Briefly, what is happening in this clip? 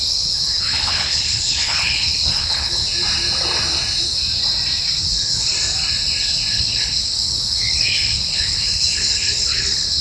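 Forest insects buzzing in a steady high drone.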